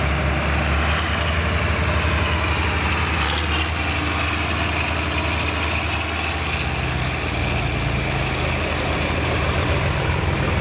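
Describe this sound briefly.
Farm tractors, a John Deere and red International Harvester machines, driving past one after another at slow parade pace, their engines running with a steady low drone.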